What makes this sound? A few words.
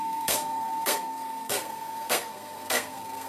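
hammer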